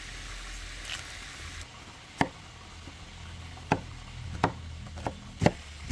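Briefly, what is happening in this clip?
Kitchen knife chopping onion on a wooden cutting board, a run of sharp taps that come faster and faster.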